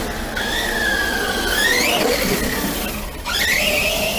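Brushless motor of a Remo Hobby Dinosaurs Master 5 RC monster truck running on a 3S battery, whining and rising and falling in pitch with the throttle. There is a sharp knock about two seconds in, and the whine drops out briefly before climbing again.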